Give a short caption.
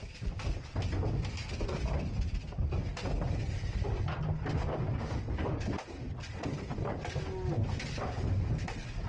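Continuous clatter and knocking inside an aluminium stock trailer as packed cattle shift about and bump the floor and walls, with a rattle paddle rattling over them. A steady low rumble runs underneath.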